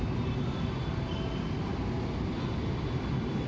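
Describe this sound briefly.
LRT-1 4th Generation light rail vehicle pulling away along the track, a steady rumble that slowly fades as the train recedes.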